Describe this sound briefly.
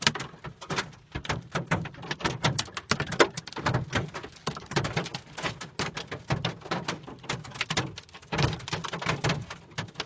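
Hailstones hitting the body and windshield of a 1991 Lincoln Town Car, heard from inside the cabin: a dense, irregular clatter of sharp knocks, some much louder than others.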